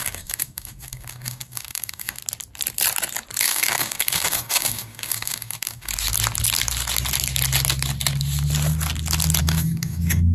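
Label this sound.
plastic packaging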